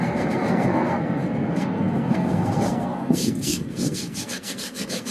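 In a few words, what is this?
towel rubbing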